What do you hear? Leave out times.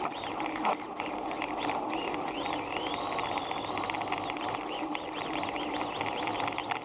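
Radio-controlled car's motor driving under throttle: a steady buzzing whine whose pitch rises and falls with the throttle.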